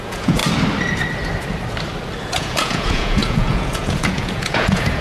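Badminton rally: rackets striking the shuttlecock as sharp pops every second or so, the loudest about half a second in, near three seconds and near five seconds, with a brief shoe squeak on the court about a second in and a low hall murmur underneath.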